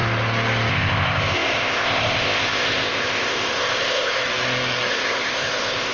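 Cockshutt tractor's engine running steadily as the tractor pulls a weight-transfer sled, changing slightly in tone about one and a half to two and a half seconds in.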